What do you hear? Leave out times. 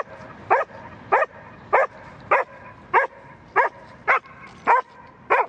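A dog barking at a squirrel up a tree, excited and insistent.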